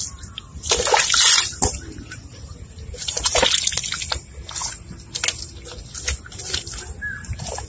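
Wet mud squelching and sloshing as a bowl is pushed and scraped through it and hands dig into the mud, in short irregular bursts with small knocks and clicks.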